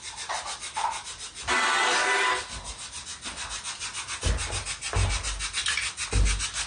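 Spirit box sweeping radio stations: a short burst of hissing static about one and a half seconds in, over a faint, fast, even ticking from the sweep. A few dull low thumps come later on.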